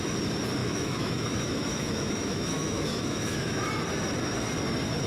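KiHa 185 series diesel railcar engine idling, a steady low drone with a constant high-pitched whine over it.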